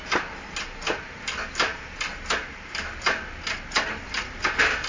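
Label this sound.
hand tools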